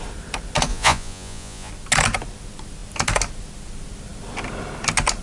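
Computer keyboard being typed on, keystrokes coming in short bursts of a few keys with pauses of about a second between them.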